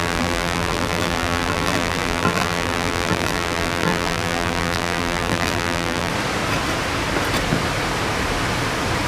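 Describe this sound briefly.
Steady rushing of a nearby stream, with scattered small clicks and taps from a knife cutting sausage and toppings on the pizza.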